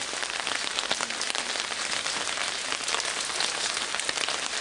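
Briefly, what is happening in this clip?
Steady rain falling, a dense, even patter of drops.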